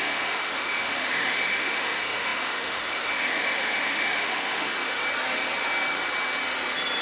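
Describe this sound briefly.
Handheld hair dryer blowing steadily, a loud rush of air with a high whine, used to blow out natural hair.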